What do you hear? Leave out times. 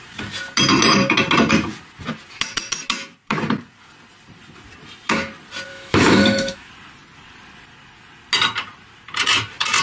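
Steel workshop parts being handled and fitted together on a wooden bench: scattered clinks and knocks of square steel tubing against the shock absorber bodies, some leaving a short metallic ring.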